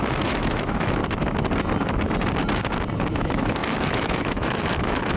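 Wind buffeting the microphone of a camera filming from a moving vehicle, with the vehicle's engine and road noise beneath it: a steady, heavy rumble with no letup.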